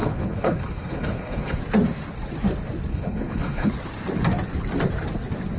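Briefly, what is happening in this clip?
Wind buffeting the microphone and choppy water washing and slapping against a small boat's hull, with several sharp knocks.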